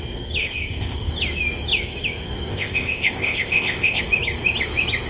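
A bird calling: a string of short down-slurred chirps, spaced out at first and then coming in a quick run from about halfway through, over a steady high drone of insects.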